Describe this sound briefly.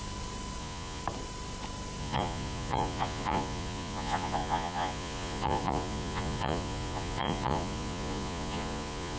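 Pestle crushing peeled garlic and boiled potato into a paste in a mortar.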